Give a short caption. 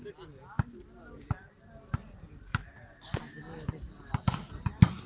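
A volleyball being hit and bounced on a dirt court.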